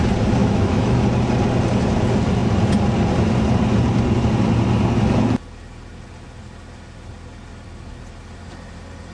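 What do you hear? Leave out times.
A light aircraft's engine heard from inside the cockpit, a loud steady drone during landing approach and rollout.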